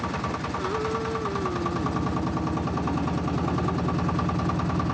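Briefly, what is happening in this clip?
A small boat's engine running steadily with an even, rapid knock.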